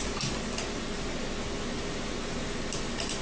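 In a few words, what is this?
computer keyboard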